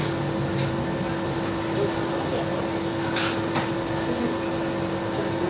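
Wall-mounted split air conditioner running with a steady hum, with a couple of faint clicks.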